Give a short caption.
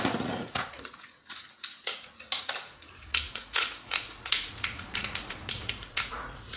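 Clicks and knocks of seasoning bottles and spice jars being opened, capped and set down on a counter beside a pan, with a few brief rustling hisses as seasoning is shaken in.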